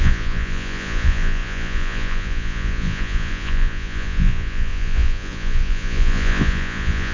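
Whitewater rapids rushing around a kayak, with water and wind buffeting the microphone as a low rumble and a few dull thumps.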